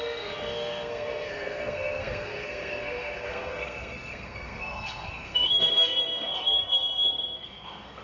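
Steady hissing noise with thin, high whining tones from the burning truck and the hose work around it. About five and a half seconds in, a loud, shrill, steady alarm tone starts and holds for about two seconds before dropping back.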